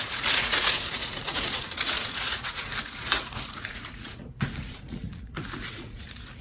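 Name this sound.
canvas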